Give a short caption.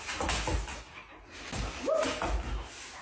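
German shepherd whimpering and making excited noises while jumping up on a person.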